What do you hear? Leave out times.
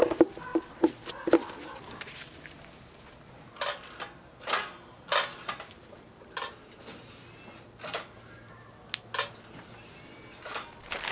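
Hand tools and small metal parts being worked on a small engine's throttle cable linkage: irregular clicks, taps and rattles.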